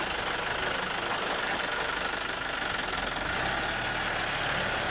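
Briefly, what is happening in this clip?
Off-road vehicle's engine running steadily, heard from inside the cab while driving a rough dirt hill track, over a constant noise of the road and bodywork.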